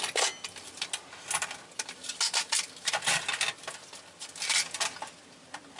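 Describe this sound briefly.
Irregular clicks, taps and light rattles of a ceiling fluorescent light fixture's diffuser panel being pushed up, unlatched and swung open on its hinge.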